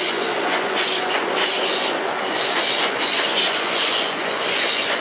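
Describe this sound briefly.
Passenger train wheels squealing on the rails, with rapid clicks from wheels running over rail joints.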